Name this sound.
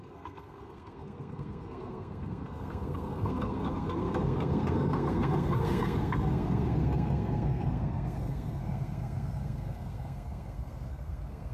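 diesel locomotive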